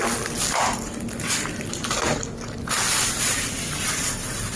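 Thin plastic carrier bag rustling and crinkling as it is handled, with two sharper crackles, one under a second in and one about two seconds in.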